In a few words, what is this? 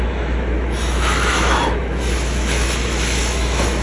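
blowing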